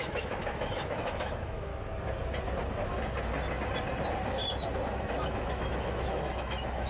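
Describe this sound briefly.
Shantui DH17-C2 crawler bulldozer working: its diesel engine runs steadily under load with the rapid clatter of its steel tracks.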